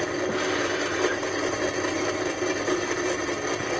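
Steady buzzing noise with several constant high tones from a CRT television and its supply, running overvolted at about 320 volts AC, 50 hertz.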